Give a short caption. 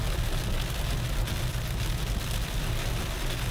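Heavy rain falling on a moving car's roof and windscreen, heard from inside the cabin over the steady low rumble of the car driving on a wet road.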